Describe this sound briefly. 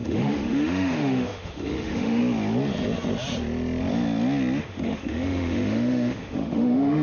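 Two-stroke enduro dirt bike engine, heard from the rider's helmet, revving up and down constantly as the throttle is worked over rough trail.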